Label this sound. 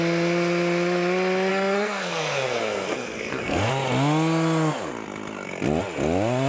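chainsaw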